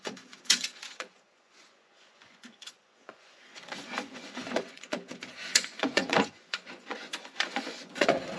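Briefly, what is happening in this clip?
Water sloshing, splashing and dripping as a submersible sink pump is lifted out of its water-filled plastic basin, mixed with irregular knocks and clatter from the pump and basin.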